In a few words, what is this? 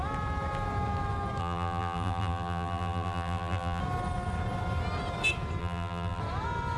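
siren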